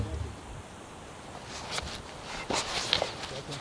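Paragliding harness and gear handled close to the camera: a low rumble at the start, then from about two seconds in a quick run of rustles and small clicks.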